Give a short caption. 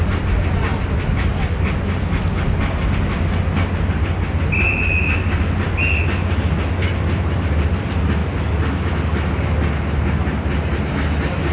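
Steady low drone of a boat engine with a fast rattling throb, heard from on board over choppy water.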